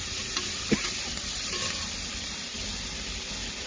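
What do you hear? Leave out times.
Onions frying in hot oil in a pressure cooker pot.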